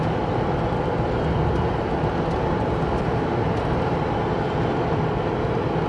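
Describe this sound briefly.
Steady cabin noise inside a 2021 Ford Bronco two-door hard top cruising at about 45–50 mph: a constant road and drivetrain hum that measures about 63–64 dB(A) in the cabin.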